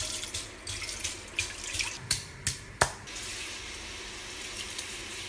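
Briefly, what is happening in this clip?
Stone pestle pounding chillies and turmeric in a granite mortar: a run of irregular sharp knocks.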